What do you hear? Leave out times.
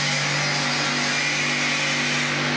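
Steady din of metal-fabrication shop machinery running.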